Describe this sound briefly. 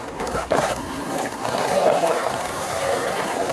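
Skateboard wheels rolling over rough, cracked asphalt, a steady grinding roll.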